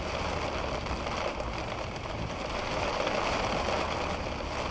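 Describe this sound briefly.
Rain pouring down in a thunderstorm.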